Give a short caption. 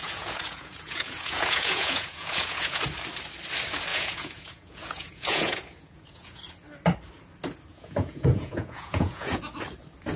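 Dry pea vines and dead leaves rustling and crackling as they are pulled out of trellis rope and clipped near the ground with hand pruners, in irregular bursts with an occasional sharp snip.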